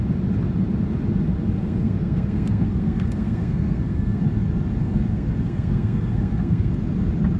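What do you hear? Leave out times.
Steady cabin noise inside a Boeing 737-700 on approach with flaps extended: an even, low rumble of its CFM56-7B engines and the airflow over the fuselage, heard from a seat behind the wing.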